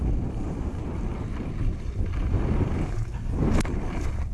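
Wind buffeting the camera microphone over a bicycle rolling across snow, a steady low rumble, with one sharp click near the end.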